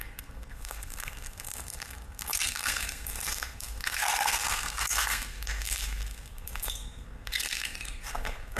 In first, water drops falling from a rooftop. After, walking in the abandoned factory, on broken glass and garbage everywhere. This abandoned place is completely trashed.
Montataire, France, 20 July 2018, 11:30